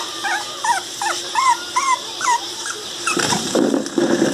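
Newborn pinscher puppy crying: a quick run of short, high-pitched squeaky whimpers, several to the second, each rising then falling, the distress cry of a puppy missing its mother. Near the end the cries give way to a louder rustling as the puppy is handled.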